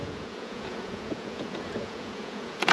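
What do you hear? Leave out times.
Honeybee colony humming steadily from an open hive, with a few sharp clicks and knocks.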